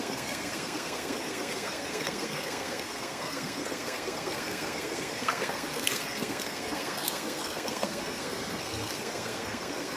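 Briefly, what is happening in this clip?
River water flowing steadily.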